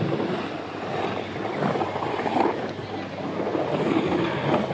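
Skateboard wheels rolling on the concrete of a skate bowl: a continuous rough rumble that rises and falls in loudness as the board carves.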